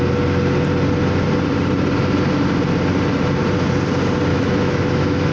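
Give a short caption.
A two-axle truck's diesel engine running steadily under way, heard from inside the cab, its note rising slowly. Tyre noise from the wet road runs underneath.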